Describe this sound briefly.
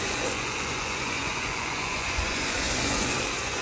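Hose-end foam gun spraying soapy water onto a car's body.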